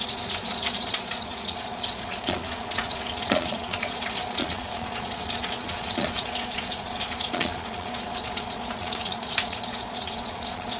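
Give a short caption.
Onion and garlic sizzling in hot oil in a wok: a steady hiss with scattered crackles and pops.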